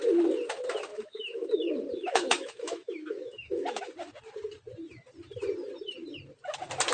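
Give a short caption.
A flock of domestic pigeons cooing continuously, many low overlapping coos, with scattered clicks and brief higher chirps over them.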